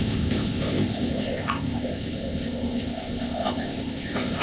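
Chicken breasts sizzling on a hot hibachi flat-top griddle, with a few sharp clicks over the steady frying, the loudest about one and a half seconds in.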